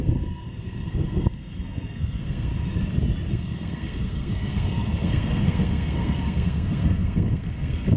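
Loaded CSX coal cars of a freight train rolling past at close range: a steady heavy rumble of wheels on rail with a few sharp clicks, and faint steady high-pitched tones over it.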